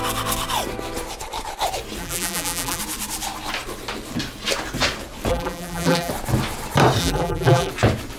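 Teeth being brushed with a toothbrush: repeated short scrubbing strokes, starting about a second in.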